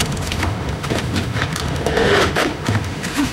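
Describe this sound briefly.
Vinyl wrap film being peeled off a car's painted door.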